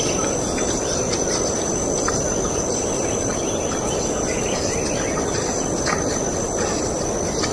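Insect chorus making one steady, unbroken high-pitched tone over a faint even background hiss, with a few soft clicks.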